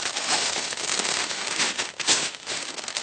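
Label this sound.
plastic bag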